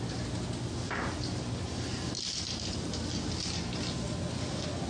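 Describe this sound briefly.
Small plastic caps of a Munsell hue test being handled on a tabletop: scattered clicks and rubbing as the caps are tipped out and slid about and their plastic trays are lifted and set down.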